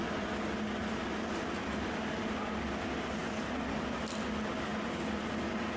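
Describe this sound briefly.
Steady drone of a running machine with a low hum, at an even level, with faint scattered ticks over it.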